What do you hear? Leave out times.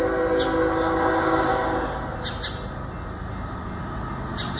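A diesel freight locomotive's air horn sounds the grade-crossing signal as the train approaches: long, long, short, long.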